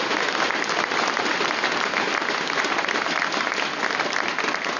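Audience applauding, many hands clapping at once, the clapping easing off slightly toward the end.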